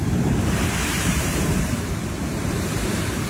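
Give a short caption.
Churning wake and breaking waves rushing past a moving ship's hull, with heavy wind buffeting the microphone.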